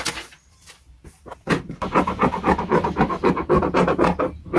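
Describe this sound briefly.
Scissors cutting fabric: a quick run of short snips and scrapes.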